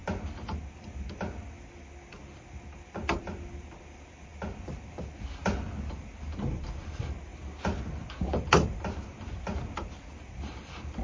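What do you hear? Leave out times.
Irregular clicks and metal knocks as gloved hands work a hand tool inside an old furnace cabinet.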